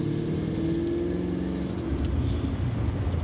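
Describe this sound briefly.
A car engine running loud and steady.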